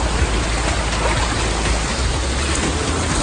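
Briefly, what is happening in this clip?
Water rushing and splashing down a water slide's flume, heard from a rider sliding down it.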